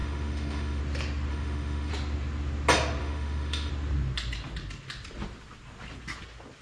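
Steady low machine hum that cuts off about three and a half seconds in, under the clicks and knocks of tools and parts being handled, with one sharp clack about two and a half seconds in as the loudest sound.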